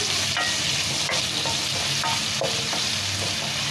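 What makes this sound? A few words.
frying onions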